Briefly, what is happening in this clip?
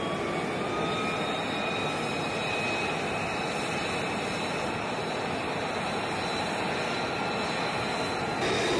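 F-35B Lightning II's jet engine running.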